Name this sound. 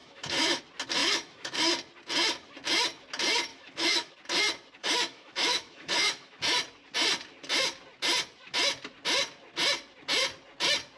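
scraping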